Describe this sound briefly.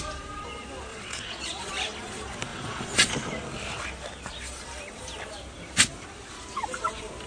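Domestic turkey calling.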